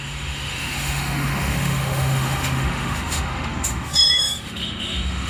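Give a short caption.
Road traffic running past: a steady low rumble of vehicle engines.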